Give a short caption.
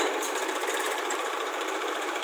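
Diesel engines of a Massey Ferguson 241 tractor and a JCB backhoe loader running steadily with an even clatter.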